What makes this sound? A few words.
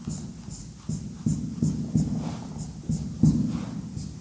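marker pen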